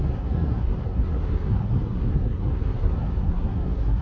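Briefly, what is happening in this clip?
Motorbike running along a road, its engine note rising and falling several times as it speeds up and eases off, over a steady rush of wind on the microphone and road noise.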